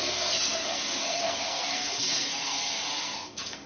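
Liquid running into a stainless steel cooking pot, a steady rushing hiss that stops about three and a half seconds in, followed by a few light clicks.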